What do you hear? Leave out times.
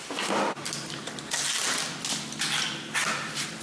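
Small cardboard boxes being opened and the new ball bearings' plastic wrappers crinkled as they are unwrapped.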